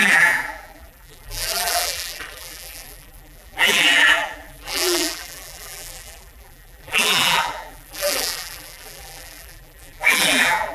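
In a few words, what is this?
breathing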